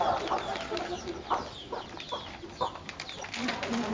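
Chickens clucking in short, repeated calls, with faint high chirps scattered among them.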